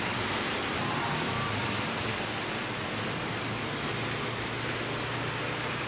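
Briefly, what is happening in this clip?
Heavy rain falling steadily, a dense even hiss, with vehicles driving through on the wet road.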